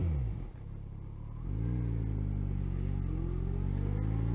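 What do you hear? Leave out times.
Motorcycle engine pulling up through the gears.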